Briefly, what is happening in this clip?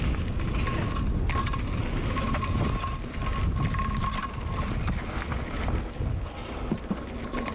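Mountain bike descending a rocky, gravelly trail: tyres crunching over stones, with the bike rattling and knocking over bumps and wind buffeting the microphone as a steady low rumble.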